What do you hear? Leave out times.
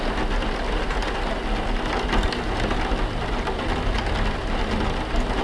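Steady rain falling on window glass, an even patter, with a low steady drone underneath.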